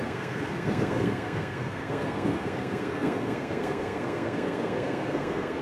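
Steady rumble and hiss of a moving vehicle heard from inside, with a faint steady high tone running through it.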